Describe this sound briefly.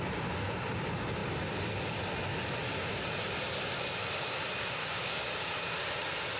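Airbus A300 freighter's twin turbofan engines at high power during the takeoff roll.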